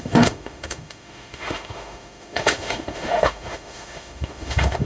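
Hands handling a collector's tin and brushing crumbs off it: a sharp knock about a third of a second in, then scattered rustles and light knocks.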